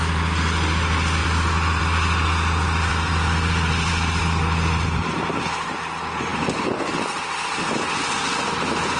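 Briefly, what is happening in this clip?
Komatsu crawler bulldozer's diesel engine running hard as the dozer pushes soil, a steady low drone over clattering mechanical noise.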